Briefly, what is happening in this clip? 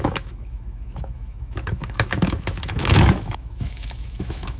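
A thin plastic bag crinkles and rustles as a hand sifts through small plastic toy pieces.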